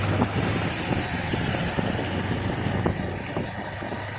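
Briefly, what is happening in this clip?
Motor vehicle travelling along a road: a steady low engine hum under continuous road and wind noise, with other traffic passing close by.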